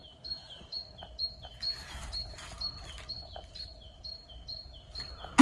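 A small songbird singing a repeated two-note phrase, a higher note then a lower one, about two phrases a second. A single loud thump near the end.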